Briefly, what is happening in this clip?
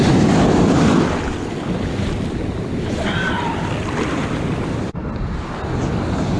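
Ocean surf breaking and washing up the sand, with wind buffeting the microphone.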